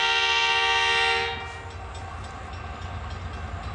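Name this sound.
train horn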